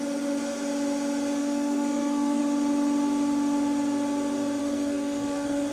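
A 150-ton hydraulic press's pump motor starts just after the beginning and runs with a steady hum, working under load as the ram compresses a stack of four paperback books.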